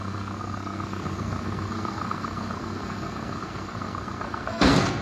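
Heavy diesel machinery running steadily: a low engine drone with a fine, rapid pulsing. A short loud burst of noise cuts in about five seconds in.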